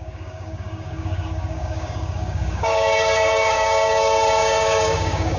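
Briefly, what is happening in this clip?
Approaching diesel locomotive.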